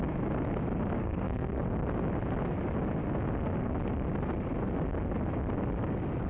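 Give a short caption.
A Yamaha motorcycle riding steadily along a road: a loud, unbroken rush of wind on the microphone, with the bike's engine and road noise underneath.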